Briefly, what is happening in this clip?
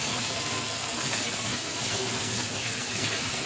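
Prawn and kohlrabi curry boiling in a metal wok.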